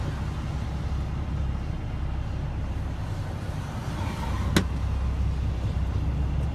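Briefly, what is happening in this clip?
Semi truck's engine and road noise heard from inside the cab: a steady low rumble as the truck creeps up an icy incline in slow traffic.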